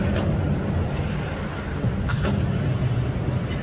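Ice hockey play heard from the stands: a steady low rumble of the rink with a few sharp clacks of sticks and puck, one about half a second in and two close together a little past the middle.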